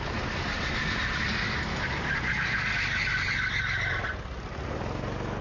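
Car engine running hard with its tyres squealing; the squeal starts about half a second in and stops abruptly about four seconds in while the engine keeps running.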